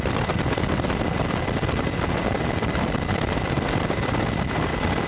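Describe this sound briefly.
Steady helicopter noise, with the rotor and turbine running and a thin high whine throughout.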